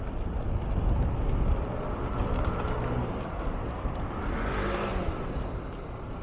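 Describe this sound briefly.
Road and engine noise of a vehicle being driven through town streets.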